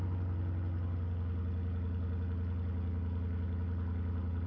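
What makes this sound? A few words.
car engine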